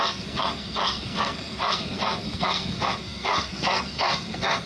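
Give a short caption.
DCC sound decoder of a Bachmann OO gauge GWR Dukedog (Earl class) 4-4-0 steam locomotive, playing its exhaust chuffs through the model's small speaker as it runs.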